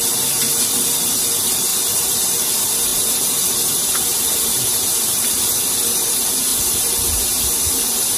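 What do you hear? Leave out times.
Garden hose with a spray nozzle running water into the tub of a 1950s THOR washing machine/dishwasher combo, a steady hiss of water splashing onto the tub floor as it is filled for a leak test.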